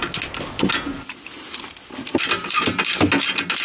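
Socket ratchet clicking as a bolt on the rear brake assembly is tightened: a few scattered clicks, a short pause, then from about two seconds in a steady run of about five clicks a second.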